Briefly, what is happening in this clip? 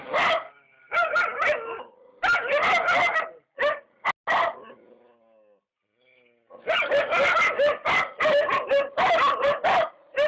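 A dog barking and yipping in rapid bursts.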